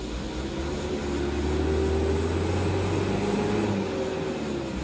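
Mitsubishi Fuso dump truck's diesel engine revving hard under load while bogged in deep mud, trying to drive out. The revs climb over the first couple of seconds, hold, ease off a little near the end and build again.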